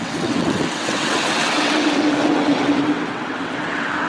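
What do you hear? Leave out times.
LIRR EMD DE30AC diesel-electric locomotive approaching with its engine running and growing louder.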